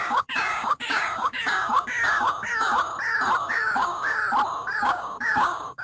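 White-breasted waterhen lure call: a loud, harsh falling note repeated about twice a second without pause, the bird's 'ruak-ruak' call played back to attract waterhens.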